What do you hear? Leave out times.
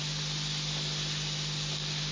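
Paint spray gun hissing steadily as it coats a concrete-block wall, over a constant low hum.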